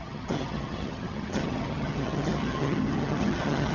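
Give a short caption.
A PLK rail maintenance trolley's engine running as it drives past close by, with a couple of sharp clicks from its wheels on the track; it gets louder as it comes alongside.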